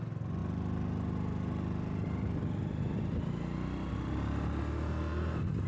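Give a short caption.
Motorcycle engine running while riding.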